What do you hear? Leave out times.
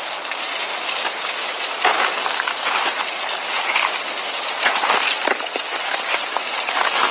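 Steady rushing hiss of a creek and a partly frozen waterfall.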